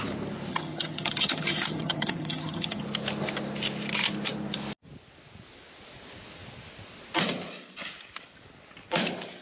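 A steady low hum with scattered small clicks, then two shotgun shots about two seconds apart in the second half, each with a short echo.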